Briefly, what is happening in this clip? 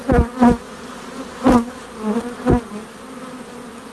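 Carpathian honey bees buzzing around an open hive, a steady dense hum.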